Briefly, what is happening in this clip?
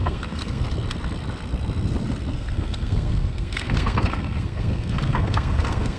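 Mountain bike rolling fast down a dry dirt trail: heavy wind noise on the microphone over the crunch of tyres on loose dirt, with short rattles and knocks from the bike over bumps.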